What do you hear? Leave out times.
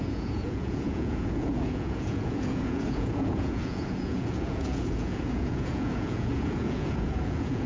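Steady low rumble of a moving Amtrak passenger train heard from inside the coach, with a few faint clicks.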